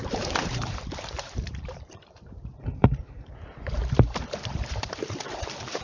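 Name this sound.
fish splashing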